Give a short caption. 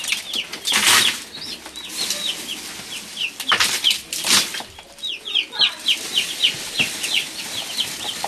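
A box of broiler chicks peeping constantly in a rapid, high chatter, with several brief rustling bursts.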